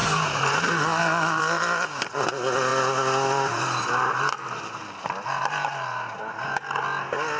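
Yamaha YXZ side-by-side's three-cylinder engine revving, its pitch rising and falling again and again as it accelerates, with a few sharp knocks in between.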